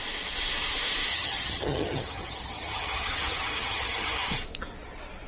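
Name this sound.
spray can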